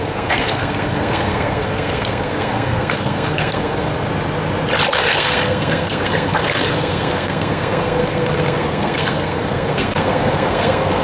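Shallow river water running over stones, with one short loud splash about five seconds in as a Eurasian otter dives.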